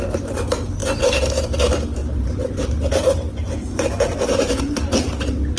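Light scraping and clicking of food preparation on a wooden cutting board, with many short scratchy strokes and taps. A louder sharp click comes near the end.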